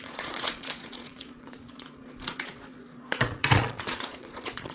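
Scissors snipping through a thin plastic wrapper, then the wrapper crinkling and rustling as it is pulled open by hand, a run of small clicks and rustles that gets louder about three and a half seconds in.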